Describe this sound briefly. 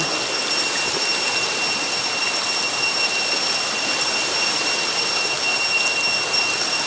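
Steady rushing of a shallow, rocky stream, with a thin, steady high whine above it.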